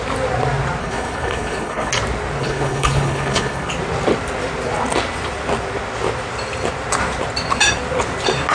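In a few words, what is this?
cutlery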